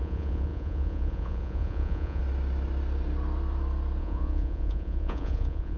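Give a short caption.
Bobcat skid steer's diesel engine running.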